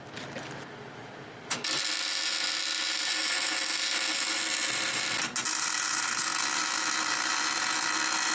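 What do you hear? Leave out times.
MIG welder arcing as the spider gears of a Chevy 10-bolt differential are welded to the carrier to lock it into a spool.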